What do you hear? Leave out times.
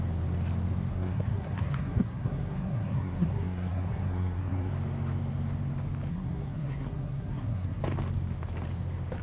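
A loud, steady low engine drone runs throughout, with a few scattered clicks and knocks over it.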